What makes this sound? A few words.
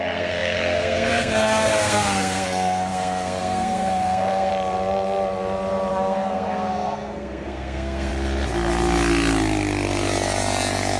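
motorcycle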